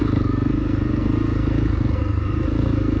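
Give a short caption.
Honda CRF300L Rally's single-cylinder engine running steadily as the bike is ridden along a dirt road, its note shifting slightly a few times with the throttle.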